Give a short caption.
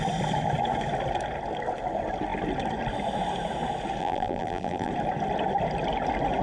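Scuba regulator breathing heard underwater through a GoPro's sealed housing.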